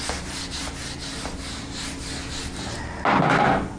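A duster wiping a whiteboard, rubbing in repeated strokes about three a second. A brief louder burst comes near the end.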